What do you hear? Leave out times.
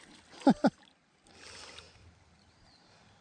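Small walleye splashing at the surface as it is reeled in and lifted out of the creek.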